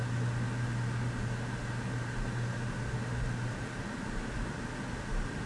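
Steady background hiss with a low hum underneath; the hum drops away a little after halfway.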